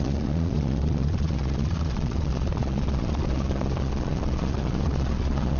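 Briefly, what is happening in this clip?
Helicopter rotor and engine noise, a loud steady rumbling drone that runs on without a break, heard from on board the helicopter.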